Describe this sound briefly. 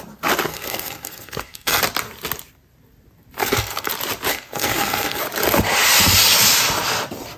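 A cardboard shipping box being opened by hand. A small handheld box cutter slices along the packing tape and the tape tears, with irregular taps and knocks on the cardboard.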